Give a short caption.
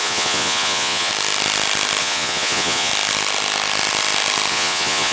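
Milwaukee M12 Stubby 1/2-inch cordless impact wrench hammering without a break as it drives a 10-inch lag screw into a wood log. This is a heavy, long drive for a 12-volt tool, and the lag sinks slowly.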